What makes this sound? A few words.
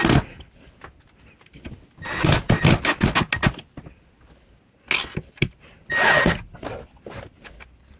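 drill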